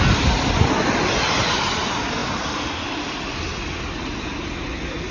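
A vehicle passing by on a city street, loudest at the start and fading away over about three seconds into steady street noise.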